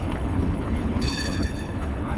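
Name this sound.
tram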